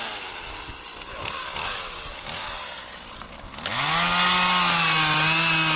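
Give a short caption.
Two-stroke chainsaw engine slowing off throttle and running unevenly at low speed.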